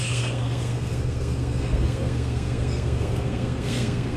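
Steady low hum of grocery-store background noise, from refrigerated cases and a shopping cart on the move, with one short knock near the end.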